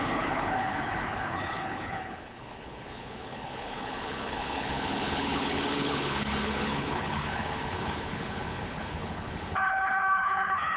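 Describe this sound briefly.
Emergency vehicle sirens sounding through city traffic, with engine and road noise underneath.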